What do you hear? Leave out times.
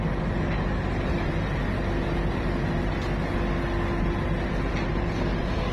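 Steady drone of ship's engine machinery running.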